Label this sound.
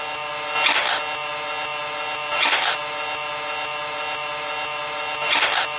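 toy blaster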